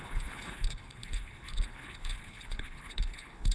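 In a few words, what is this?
footsteps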